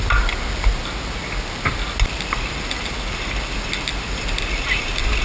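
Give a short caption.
Wind gusting on an outdoor camera microphone as low, uneven rumbles, with scattered sharp clicks and knocks of handling.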